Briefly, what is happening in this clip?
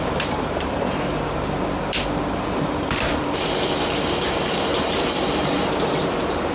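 Kitchen clatter from things being handled.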